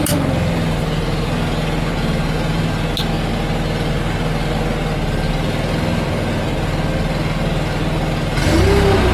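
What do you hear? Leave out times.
Two sharp clicks of a lighter being struck.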